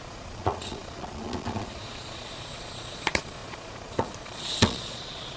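A handful of sharp clicks and knocks as a red-handled brass gas ball valve on a copper line is handled and turned, the loudest about four and a half seconds in, with a soft hiss in between.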